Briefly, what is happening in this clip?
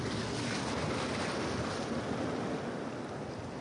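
Shallow sea surf washing and foaming around the wader's legs.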